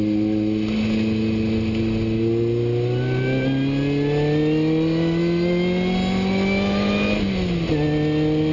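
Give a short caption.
Opel Speedster Kompressor's four-cylinder engine heard inside the cabin at speed.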